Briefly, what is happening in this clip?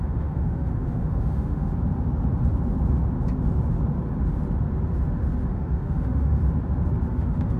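Steady low rumble of a car's tyres and engine heard from inside the cabin while cruising along a paved road.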